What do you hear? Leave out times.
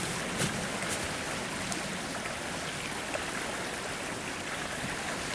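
Steady rushing of a stream's running water.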